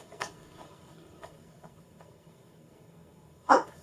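Cavalier King Charles Spaniel giving a single short, sharp bark near the end, after a few faint clicks.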